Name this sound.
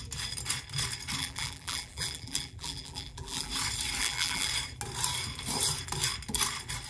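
kibble in pan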